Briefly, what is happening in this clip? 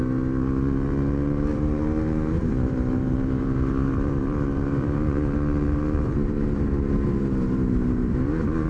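Motorcycle engine heard from on board while riding, its pitch climbing and dropping again and again as the bike accelerates and shifts through the gears.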